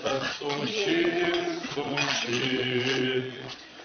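Dishes and cutlery clinking and clattering as plates are handled and gathered at a table, with voices sounding underneath.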